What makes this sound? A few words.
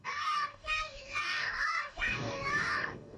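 children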